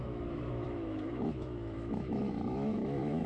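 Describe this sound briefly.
Two-stroke dirt bike engine being ridden, revving up and down over and over with the throttle.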